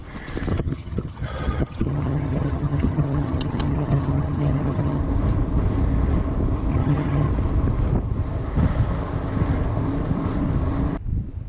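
Mountain bike riding: a couple of seconds of rattling over a dirt singletrack, then a steady rolling hum of the tyres on a paved lane with wind buffeting the microphone. Near the end the rolling sound cuts off, leaving quieter wind noise.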